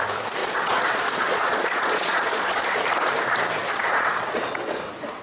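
Audience applauding, starting all at once and dying away about four and a half seconds in.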